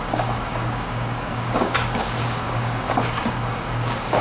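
Cardboard window box of a Funko vinyl figure being handled and turned in the hands: a few light knocks and scrapes, about four over a few seconds, over a steady low hum.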